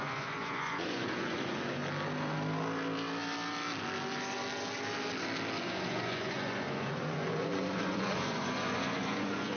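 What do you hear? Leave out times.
IMSA prototype and GT race cars passing one after another at speed. Their engines climb in pitch and drop back at each gear change as they accelerate and brake, often several cars heard at once.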